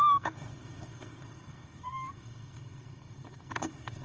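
A young macaque giving a short, clear, pitched coo right at the start, then a shorter, fainter one about two seconds in. A few faint clicks follow the first call and come again near the end.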